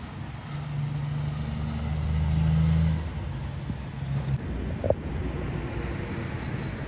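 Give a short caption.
Heavy diesel trucks driving past one after another, including a Kenworth prime mover hauling a tanker.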